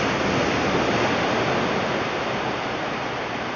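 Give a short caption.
Wind and small waves at the shoreline.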